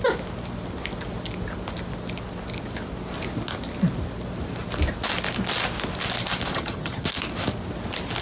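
Puppy chewing and tugging at a plush toy: soft crunching, crinkling and rustling, faint at first and busier from about halfway.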